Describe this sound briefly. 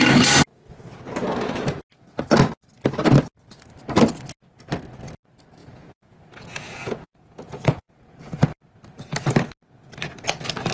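Irregular clatter and crinkle of items being handled and set down: foil juice pouches crinkling as they are packed into a fridge drawer, and bottles clacking into clear plastic fridge bins.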